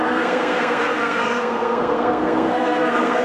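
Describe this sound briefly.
Ferrari 360 Challenge race cars' V8 engines running hard as a pack goes by, several engine notes held steady together.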